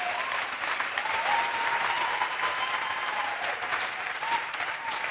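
Congregation applauding in response to a call to give praise, dying away near the end.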